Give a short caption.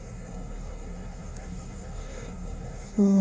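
A few light metallic clicks and taps as a steel vernier caliper is handled and set against the front brake disc and hub, over a steady low hum.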